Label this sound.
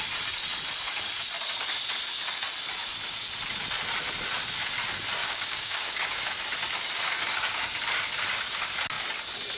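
steam engine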